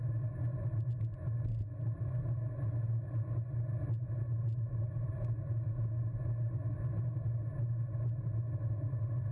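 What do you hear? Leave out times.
Steady loud rush of wind and tyre noise on a bicycle-mounted camera riding at speed on a road bike, a constant low drone throughout.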